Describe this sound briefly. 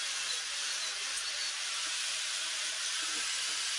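Stick-welding arc, likely from a 7018 electrode on a Titanium Unlimited 200 welder.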